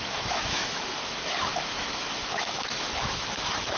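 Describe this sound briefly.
Great Danes bounding and digging in deep snow.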